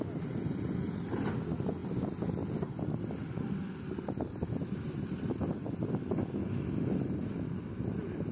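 Hitachi excavator's diesel engine running steadily, mixed with gusty wind buffeting the microphone.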